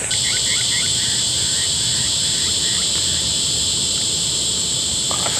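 Insects droning steadily in the bush, one high-pitched chorus joined suddenly just after the start by a second, lower-pitched one, with faint repeated chirps underneath.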